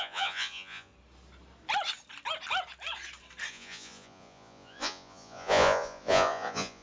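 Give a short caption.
Dog yipping: two runs of quick, high, rising-and-falling yips.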